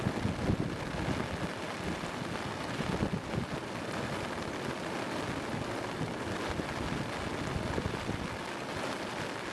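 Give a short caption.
Steady rushing of a river in flash flood, muddy water churning over standing waves, with rain falling.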